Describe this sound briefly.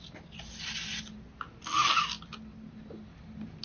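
Paper collage scraps being handled: lifted, peeled off a journal page and shuffled, giving about six short bursts of paper rustling.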